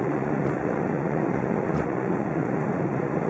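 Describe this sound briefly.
Steady cabin noise inside an Airbus A320 rolling on the ground after landing: the jet engines and the rumble of the wheels on the pavement, heard from a seat by the wing.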